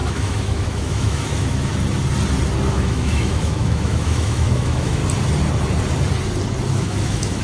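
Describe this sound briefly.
Peanut roasting machine running: a steady low motor drone, with peanuts tumbling and rattling through its rotating drum.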